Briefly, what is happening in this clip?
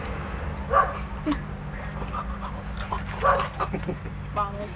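Short bursts of a person's voice, with pauses between them, a few brief clicks or crunches in between, and a steady low hum underneath.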